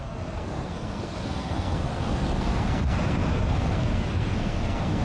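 Ocean surf: a wave surging and breaking on the shore, the rush building to its loudest about two and a half seconds in, then easing off.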